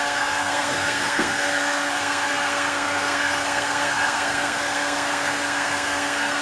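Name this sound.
hair dryer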